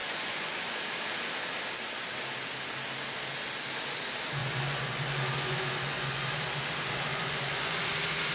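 F-22 Raptor's Pratt & Whitney F119 turbofan engines running on the ground: a steady high-pitched whine over a dense jet rush, with a low hum growing stronger about halfway through. The sound cuts off suddenly near the end.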